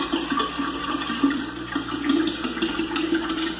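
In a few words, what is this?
pouring water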